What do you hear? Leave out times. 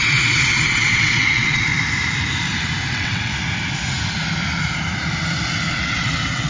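Airliner engines on a landing approach.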